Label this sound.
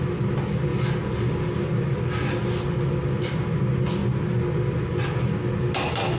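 stirring pot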